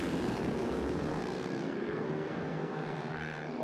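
A pack of grasstrack solo racing motorcycles, their 500cc single-cylinder engines at full throttle, making a loud continuous drone of several engines together as they race into the first corner.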